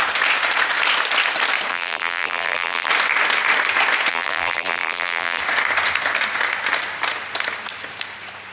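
Large crowd applauding, the clapping dying away over the last few seconds.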